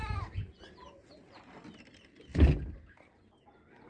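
A short animal call with a bending pitch right at the start, then a single loud thump about two and a half seconds in.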